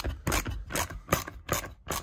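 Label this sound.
ratchet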